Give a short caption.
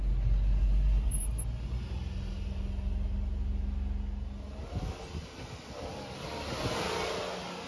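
A 1994 Daihatsu Hijet kei truck's small three-cylinder engine running as it drives, heard from inside the cab as a strong low drone.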